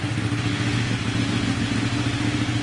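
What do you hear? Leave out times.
Ducati 1199 Panigale's 1199cc L-twin engine starts and idles steadily.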